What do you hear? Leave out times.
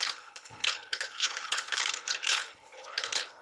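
Marbles rolling around the plastic funnel bowls of a toy marble run, a steady rolling rattle with a ringing hum and sharp clicks as they knock together and drop through the chutes.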